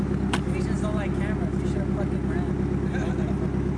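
A car engine idling steadily with a low, even pulsing, and a sharp click about half a second in. Brief laughter and voices sound over it.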